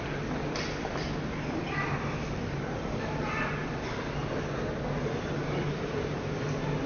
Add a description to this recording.
Soundscape of the Moscow Aeroflot airport Sheremetyevo. This field recording lets you travel freely in the airport, listening to the special sounds you can hear in this kind of place. Recorded without interruption on September 15, 2018, 14h15 to 15h15. Walking from the A terminal to the F terminal.